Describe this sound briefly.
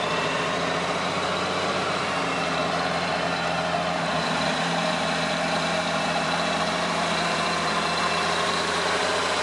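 Massey Ferguson 1200's Perkins six-cylinder diesel running steadily under load while pulling a four-furrow plough.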